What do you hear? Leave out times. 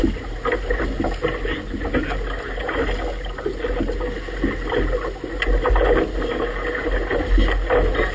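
Wind buffeting a small action camera's microphone in a deep uneven rumble, with choppy water splashing and slapping against an inflatable boat's rubber tube in short irregular knocks.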